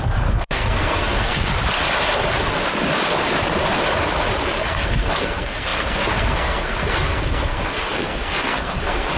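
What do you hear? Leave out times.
Water rushing and splashing along the hull of a Beneteau First 40.7 sailboat moving under sail, in irregular surges, with wind buffeting the microphone.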